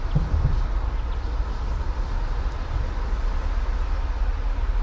all the mornings of the ... - jan 16 2013 wed
16 January 2013, 08:05